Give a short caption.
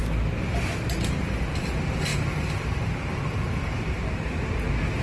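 Steady low background rumble.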